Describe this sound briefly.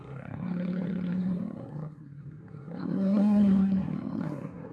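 Male lions growling and roaring at each other in repeated loud bouts.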